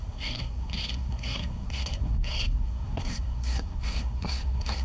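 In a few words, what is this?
rust scraping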